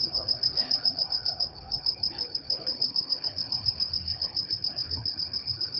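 Cricket chirping at night, a steady high-pitched pulsing of about seven chirps a second, with a brief break about one and a half seconds in.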